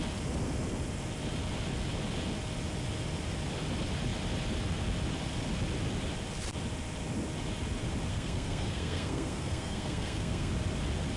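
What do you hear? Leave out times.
Steady, loud rushing hiss on the onboard audio of a Mini Sky Walker FPV model plane in flight.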